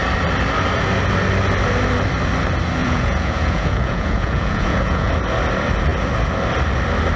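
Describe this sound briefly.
Stock car engine running hard at racing speed, heard on board the car, loud and continuous.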